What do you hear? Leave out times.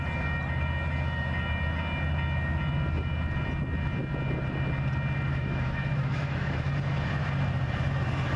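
Metra commuter train passing through a grade crossing while the crossing bells ring steadily.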